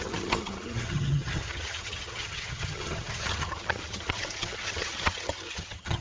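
Rustling and crackling of leaf litter and twigs as a person moves through rough forest ground, with scattered sharp clicks. A short low pitched tone comes about half a second in, and low thumps come about one and a half seconds in and near the end.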